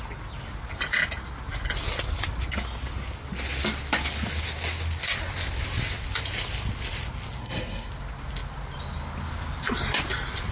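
Scattered light clicks and clinks of a fork against a plate and a drinking glass, with a sharper knock near the end as the glass is set down, over a faint low rumble.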